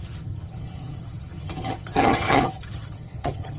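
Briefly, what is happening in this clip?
Insects chirring steadily in the background.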